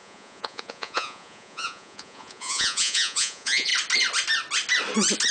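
Squeaky toy ball squeezed in a small dog's jaws as it chews and carries it: a few faint squeaks about half a second in, then a rapid run of loud, high squeaks, about four a second, each dropping in pitch.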